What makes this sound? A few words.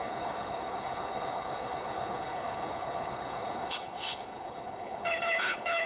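train horn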